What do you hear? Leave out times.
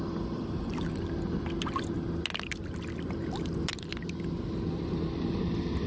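Scattered sharp clicks of freshwater snail shells knocking together as they are handled and dropped into a wicker basket, over water sloshing and a steady low hum.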